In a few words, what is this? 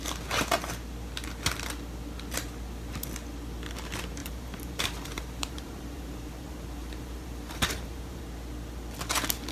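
handling noise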